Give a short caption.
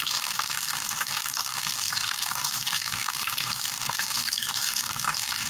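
Water trickling steadily out of the mouth of a black plastic storm drain pipe and running over wet leaves, an even, unbroken splashing hiss.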